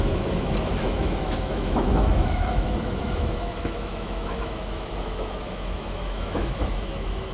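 Stockholm metro (tunnelbana) train running along the track: a steady rumble, louder about two seconds in, with a few sharp clicks in the first two seconds.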